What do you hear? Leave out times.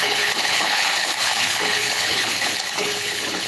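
Hot oil tempering sizzling in a small steel pot as fresh curry leaves fry with mustard seeds, garlic and red chillies.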